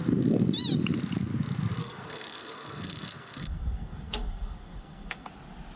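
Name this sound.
pika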